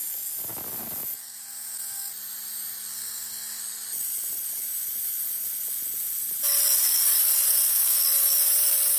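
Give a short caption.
Electric angle grinder with an abrasive disc grinding rust off a steel knife blade: a steady motor whine over a high hiss of the disc on the metal. Its pitch and loudness jump abruptly several times.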